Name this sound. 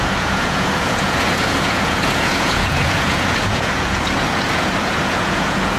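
rain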